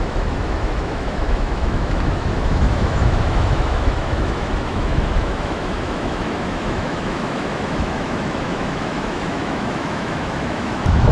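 Wind blowing across the microphone: a steady rushing noise with a gusty low rumble that eases somewhat in the second half.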